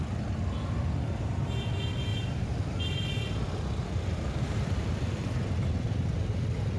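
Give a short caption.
Steady low road rumble of a motorcycle ride through city traffic.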